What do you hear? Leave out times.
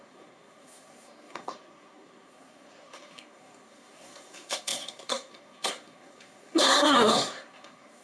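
A few light clicks and taps of items being handled on a workbench.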